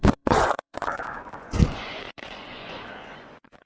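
A golf iron strikes the ball with a sharp crack at the very start, followed by a few more quick, sharp sounds in the first second and a fuller one near the two-second mark, then faint outdoor noise that fades away.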